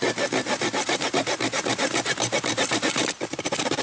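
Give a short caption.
Small saw blade of a cheap survival folding spade rasping back and forth across a thin dead branch in quick short strokes.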